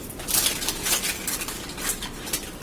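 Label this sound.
fork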